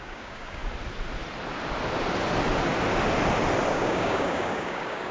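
Surf breaking and washing up a shingle beach, one wave swelling to a peak about two and a half seconds in and then fading, with wind buffeting the microphone in the first part.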